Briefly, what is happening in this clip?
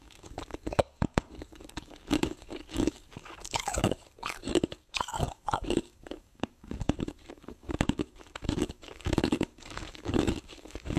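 A person biting and chewing ice right at the microphone.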